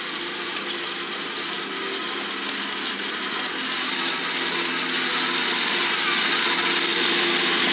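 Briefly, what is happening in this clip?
A Heng Long 1:16 Tiger I RC tank's on-board speaker playing a recorded real Tiger I engine sound as the model drives.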